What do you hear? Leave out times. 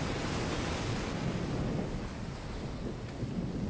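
Storm-at-sea ambience: waves surging with wind over a steady low rumble.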